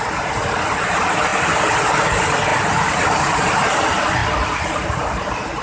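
Rushing water of a rocky river's rapids, a steady hiss that swells in the middle and eases a little near the end.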